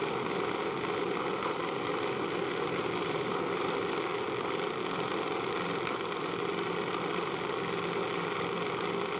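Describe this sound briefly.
Junior dragster's small single-cylinder engine idling steadily at the starting line, with no revving.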